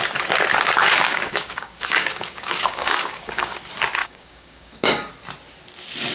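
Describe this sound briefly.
A plastic food pouch crinkling as it is cut open.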